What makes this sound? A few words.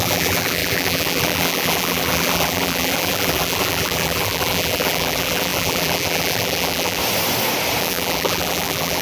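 waterfall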